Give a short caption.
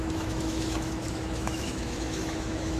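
Steady background ambience: a constant low hum over an even bed of noise, with faint distant voices now and then.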